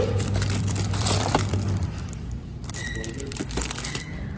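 Plastic wrapping crinkling and rustling as shrink-wrapped canvas art prints are handled and shuffled on a store shelf, in two spells of handling with a lull about halfway through.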